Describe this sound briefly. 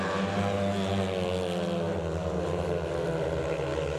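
Speedway motorcycles' single-cylinder methanol engines racing, a loud continuous engine note whose pitch rises and falls in long sweeps.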